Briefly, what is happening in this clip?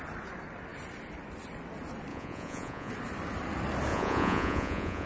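Road traffic crossing a bridge.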